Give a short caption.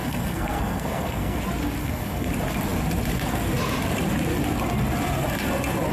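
Thin slices of beef sizzling steadily on a small ridged grill pan, with sharp clicks of metal tongs against the meat and pan.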